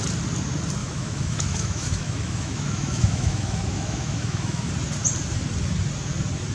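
Steady low outdoor rumble, with a few faint ticks and a short high chirp about three quarters of the way through.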